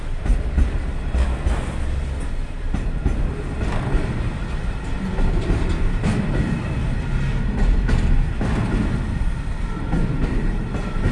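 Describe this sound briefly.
Freight train running past, a steady heavy rumble with repeated clicks of the wagon wheels over the rail joints.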